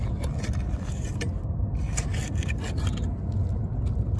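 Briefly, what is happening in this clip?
Metal tines of a long-handled garden claw scraping and clicking against stones and gravel in half-frozen mud, in irregular strokes over a steady low rumble.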